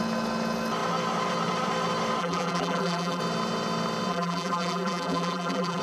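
Bridgeport milling machine running in low speed with a stubby drill bit cutting a hole in a metal bar: a steady motor hum with several constant whining tones. The mix of tones shifts slightly about a second in.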